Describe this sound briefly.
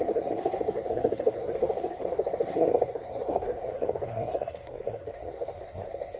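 Radio-controlled model truck running, its small motor and gears making a steady rattling buzz.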